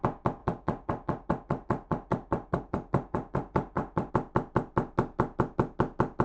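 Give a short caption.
A few separate light clicks and taps.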